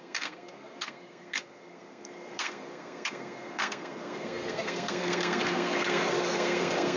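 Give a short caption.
Metalworking machinery running with a steady hum that swells in level, broken by scattered sharp knocks.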